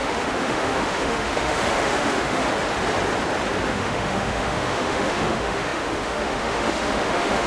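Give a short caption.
Wind and a choppy sea.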